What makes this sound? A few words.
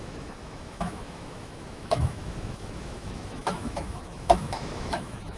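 stylus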